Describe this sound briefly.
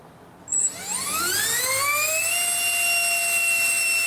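Small 1407-size brushless FPV racing motor (XNOVA 3500KV) spinning a four-blade 3-inch propeller on a thrust stand.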